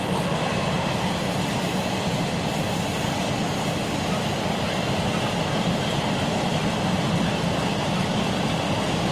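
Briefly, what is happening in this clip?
A long rake of empty steel-carrying freight wagons rolling past with a steady rumble and clatter of wheels on rail.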